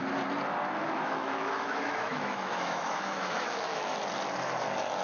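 Several Super Stock race cars running at speed around the oval, their engine notes overlapping and shifting in pitch as the pack goes by.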